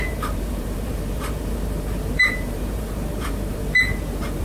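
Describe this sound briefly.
Electric range's control-panel keypad beeping as its buttons are pressed.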